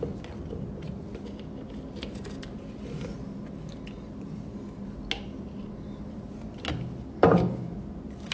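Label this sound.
bandsaw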